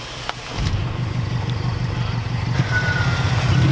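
A car engine running as the car drives up, starting about a second in and getting gradually louder as it nears.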